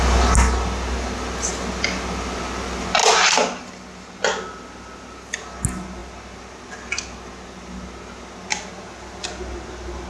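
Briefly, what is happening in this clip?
Scattered sharp clicks from working a laptop, about ten of them at uneven intervals.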